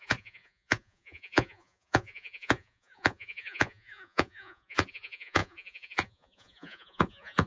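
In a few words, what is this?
hammer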